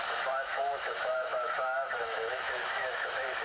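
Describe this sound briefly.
Ham operators' voices received on a Ranger RCI-69FFC4 ten-meter radio, coming through its speaker thin and narrow, over steady static hiss.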